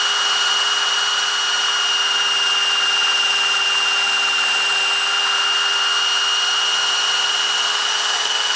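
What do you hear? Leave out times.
Bosch Bulldog Extreme SDS rotary hammer spinning a Brasscraft inside pipe cutter inside a 3-inch PVC pipe, a steady motor whine as the cutter works at the pipe wall.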